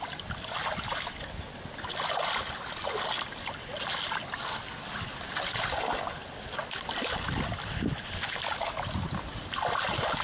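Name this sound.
water splashing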